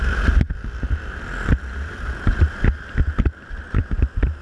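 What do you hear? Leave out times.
Onboard racing kart engine running at speed, with wind buffeting on the microphone and a run of knocks and jolts from the chassis.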